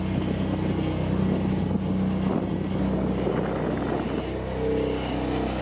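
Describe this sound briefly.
Cat CB10 tandem asphalt roller's diesel engine running steadily as the roller works fresh asphalt.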